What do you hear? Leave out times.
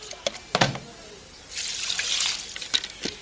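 Water splashing and trickling as hands wash leafy greens in a plastic basin, in irregular spells.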